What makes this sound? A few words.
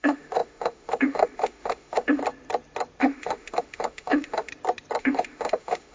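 clock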